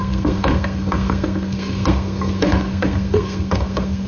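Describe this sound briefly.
Wooden spoon stirring and scraping cauliflower and potato pieces around an aluminium pot, with irregular knocks against the pot, while the vegetables fry in oil and masala.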